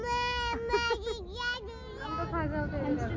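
A toddler's high-pitched, drawn-out whining cry lasting about two seconds and wavering in the middle, followed by talking.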